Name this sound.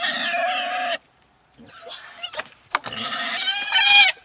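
pig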